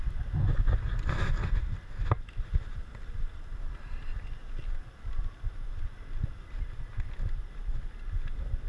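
Uneven low rumble and buffeting on the microphone of a camera moving along close to a tiled floor, with one sharp click about two seconds in.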